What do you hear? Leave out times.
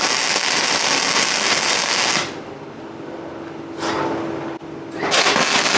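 Gasless flux-core wire welding with a modified Harbor Freight 90 amp flux core welder: the arc crackles and spits steadily as a bead is laid on steel angle iron.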